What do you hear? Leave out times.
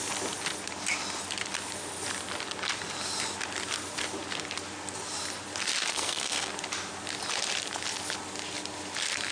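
Plastic piping bag crinkling and rustling as it is handled and shaken.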